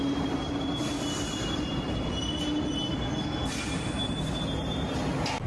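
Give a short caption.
Subway train running on the rails: a steady rumble and rattle.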